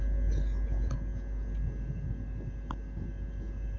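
Northern Class 323 electric multiple unit pulling out, its electric traction equipment giving a steady hum with several held tones, and a couple of faint clicks.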